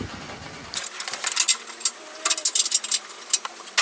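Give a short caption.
Irregular knocks, clicks and rattles of a steel PC case and motherboard being handled and set in place.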